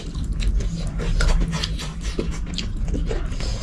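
A person chewing and biting into food, with irregular clicks and crunches.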